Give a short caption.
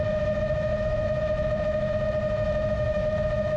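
GepRC MOZ-7 7-inch long-range FPV drone's motors and propellers running at steady cruise throttle: a constant whine with a stack of overtones, over a low rumbling noise.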